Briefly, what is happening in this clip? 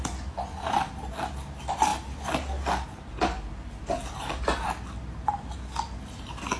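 Close-miked biting and chewing of soft pink food strips: many short, irregular bites and mouth sounds, over a steady low hum.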